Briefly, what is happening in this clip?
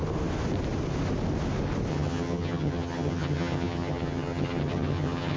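Heavy wind noise on the microphone from riding at speed, over a Kawasaki Ninja ZX-10R's inline-four engine running at an even pitch with no sharp revs.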